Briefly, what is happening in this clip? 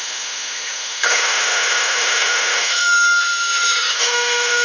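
Table saw running.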